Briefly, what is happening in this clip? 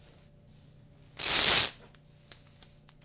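Metal putty knife scraping dried wood putty on a wooden frame in light scratchy strokes.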